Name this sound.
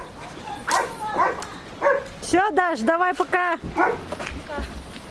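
goat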